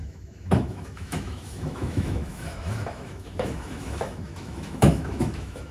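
Large cardboard box being pulled open by hand: stiff cardboard flaps scraping and flexing, with a few sharp knocks, the loudest about four and a half seconds in.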